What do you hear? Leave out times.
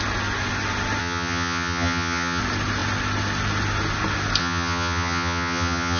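Plecobot facade-cleaning robot at work on a glass curtain wall: a steady hiss of water spraying and running down the glass, with a low steady hum.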